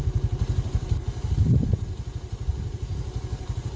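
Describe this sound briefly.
Wind buffeting the microphone.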